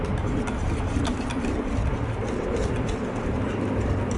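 Wire balloon whisk beating banana muffin batter in a plastic bowl: a fast, irregular run of light clicks and taps as the tines strike the bowl.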